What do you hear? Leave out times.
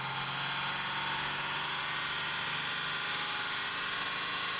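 BMW E39 M5's 4.9-litre S62 V8 through Supersprint headers, catalysts and exhaust, running under load on a chassis dyno.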